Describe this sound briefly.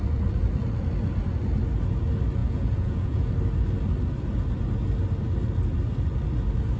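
Steady road and engine noise heard inside a vehicle cruising on a highway: a constant low rumble with a faint steady hum above it.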